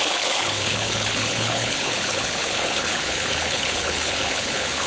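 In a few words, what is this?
water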